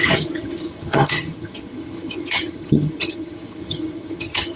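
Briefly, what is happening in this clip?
Scissors snipping loose threads at the sewing machine after the seam is backstitched.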